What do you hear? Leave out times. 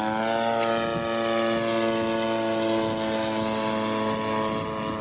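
Radio-controlled model seaplane's motor and propeller running under power through its takeoff run off the water and climb-out.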